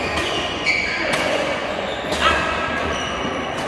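Badminton rackets striking shuttlecocks in a large echoing hall, a few sharp hits at irregular intervals, with short high squeaks of sports shoes on the court floor between them.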